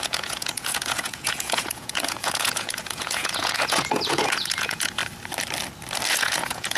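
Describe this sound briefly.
Clear plastic parts bag crinkling and rustling in uneven bursts as a new vehicle speed sensor is unwrapped from it.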